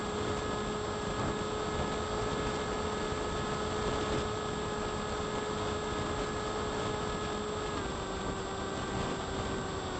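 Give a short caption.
Emax 2805 2800kv brushless motor spinning an APC 5x5E prop on a foam-board flying wing, heard from the onboard camera: a steady propeller whine over rushing wind noise.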